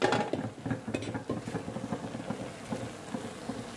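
Green beans and tofu frying in a wok, a steady sizzle with many small crackles, and a louder knock just after the start.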